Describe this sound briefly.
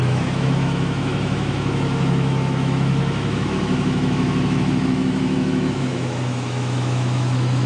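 Forklift engine running with a low hum, its pitch rising and falling a little as it lifts the bed lift clear.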